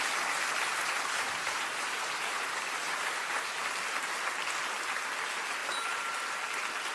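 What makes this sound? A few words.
audience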